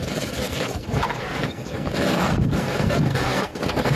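Stick-welding arc crackling as the electrode is run along a steel square tube, louder and steadier from about halfway through.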